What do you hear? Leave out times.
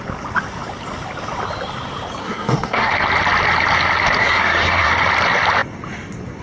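Creek water running over rocks in the shallows.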